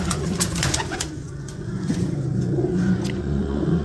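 Domestic pigeons cooing in a loft, a low steady murmur of calls, with a few sharp clicks in the first second or so.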